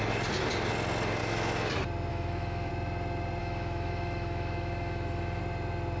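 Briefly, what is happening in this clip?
Engine-driven hydraulic power unit of a steel squeeze chute running steadily, with loud clanks and bangs of the steel gates being worked.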